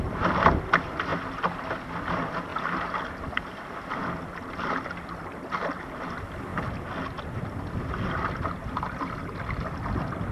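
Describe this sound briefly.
Water rushing and slapping against the hull of an RS Aero sailing dinghy moving fast through chop, with wind buffeting the microphone.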